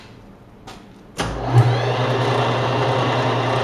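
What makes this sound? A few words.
lathe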